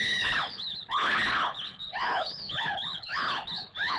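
A woman screaming, a run of about six shrill screams in quick succession.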